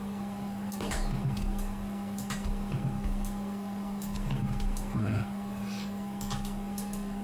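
Scattered faint clicks of a computer mouse and keyboard over a steady low electrical hum.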